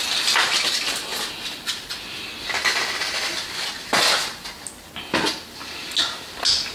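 Food wrapper rustling and crinkling as it is unwrapped by hand, with a handful of sharp clicks and knocks from handling containers on the table; the loudest knock comes a little past halfway.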